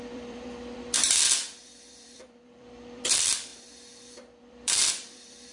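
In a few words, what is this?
MIG welder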